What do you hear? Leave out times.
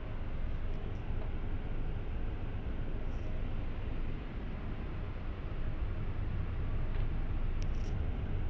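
Steady low rumble of jet engines and rushing airflow heard inside the cabin of an Airbus A380 on approach, with a few faint, brief high-pitched ticks.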